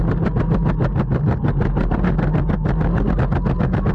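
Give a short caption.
Longboard wheels rolling on a city street, a loud steady rumble.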